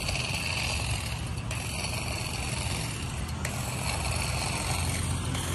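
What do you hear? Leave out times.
Small cordless battery grass shears with the short cutting blade, running steadily with a high whine as they cut through grass and weeds.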